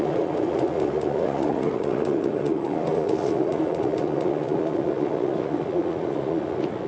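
Old top-loading washing machine motor, fed through a variac, running steadily with a constant mid-pitched mechanical drone.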